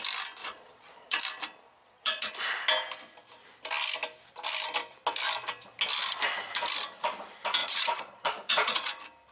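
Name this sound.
ratchet wrench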